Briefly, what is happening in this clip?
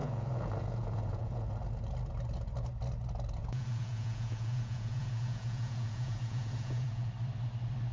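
A 426 Hemi V8 in a 1970 Plymouth Cuda running at a steady idle.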